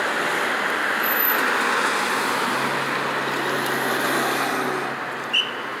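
Road traffic: cars passing, with tyre and engine noise swelling to its loudest about one and a half seconds in, then a steady low engine hum through the second half.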